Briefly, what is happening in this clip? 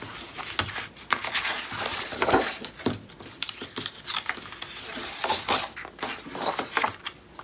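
Sheets of cardstock and paper being handled on a cutting mat: a busy run of crisp rustles, slides and light clicks as pieces are picked up, shifted and laid down.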